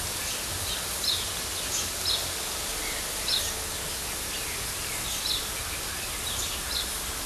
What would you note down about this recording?
In Aizier near the Seine river, there's a garden where poultry is shouting unbridled ! This bucolic place is rural and it's relaxing.